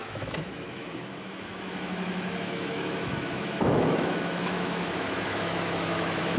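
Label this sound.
truck engine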